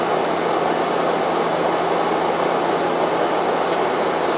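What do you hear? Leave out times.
Steady cockpit noise of a Bombardier DHC-8-400 in flight: the drone of its Pratt & Whitney PW150A turboprops and propellers under an even rush of airflow, with a steady low hum.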